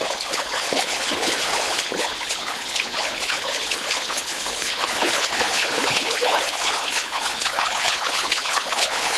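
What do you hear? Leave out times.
Shallow stream trickling and flowing, with scattered splashes of feet wading through the water.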